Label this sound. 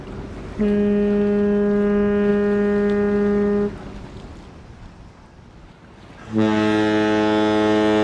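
ship horn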